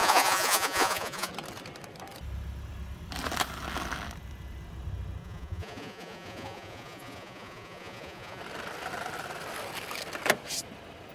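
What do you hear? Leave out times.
Objects, stacked plastic cups among them, cracking and crunching as a car tyre rolls over and crushes them. There are several separate bursts of crunching, some full of quick sharp cracks, with quieter gaps between them.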